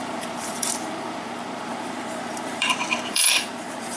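Small brass lock parts being handled: a few light metallic clicks about three seconds in, then one sharper clink with a brief ring, from the Sargent cylinder's plug and key.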